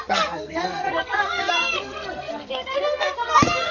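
A group of children talking and calling out over each other, with a brief thump near the end.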